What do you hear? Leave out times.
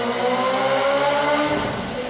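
Honda CBR1000RR's inline-four engine through its stock exhaust, revving up.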